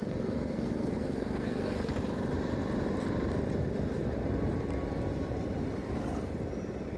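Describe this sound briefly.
Motorcycle engine running at riding speed, mixed with steady wind and road noise.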